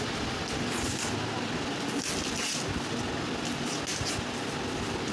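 Packing tape being picked at and pulled off a cardboard shipping box, with several short rips and scrapes of tape and cardboard over a steady hiss.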